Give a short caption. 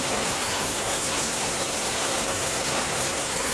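Water rushing steadily in a drain culvert: an even hiss with no breaks or changes.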